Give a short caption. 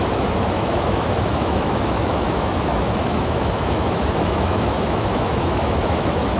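Waterfall and river rapids pouring steadily over rocks into a pool: a continuous rush of water at an even level throughout.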